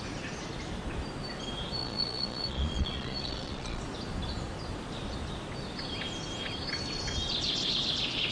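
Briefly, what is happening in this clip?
Bald eagle calling from the nest.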